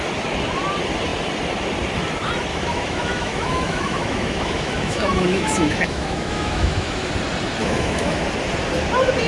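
Steady wind rushing and buffeting over the microphone on an open ship balcony, with faint voices of people chatting in the background.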